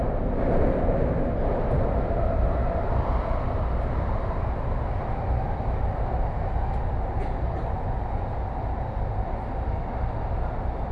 Songshan-Xindian Line, Taipei City - In the subway